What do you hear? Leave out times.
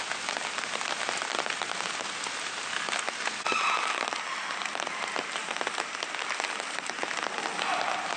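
Steady rain, with a dense stream of individual drops ticking sharply on a surface close by.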